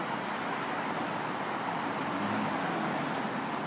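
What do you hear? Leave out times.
Steady noise of busy city street traffic, cars and buses driving past.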